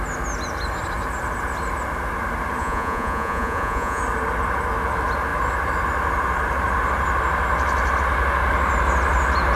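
The V16 diesel engine of an approaching TEP70BS passenger locomotive, heard from far off as a low rumble that grows steadily louder. Scattered high bird chirps sound over it.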